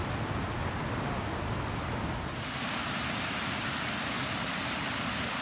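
Steady outdoor background noise with no distinct events: a low rumbling rush at first, which changes about two seconds in to a brighter, even hiss.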